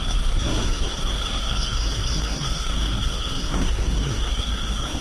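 Night insects trilling in repeated bursts about a second long, over steady high-pitched insect drone, with a low rumble underneath.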